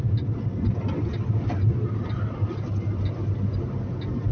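Semi-truck's diesel engine running steadily under way, a low drone heard from inside the cab, with tyre and road noise.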